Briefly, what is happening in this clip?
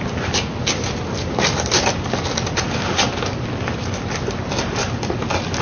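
Newborn puppies scrambling on soft bedding.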